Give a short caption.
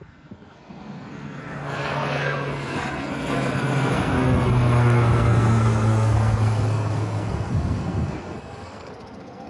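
Crop-dusting airplane's engine and propeller flying low overhead.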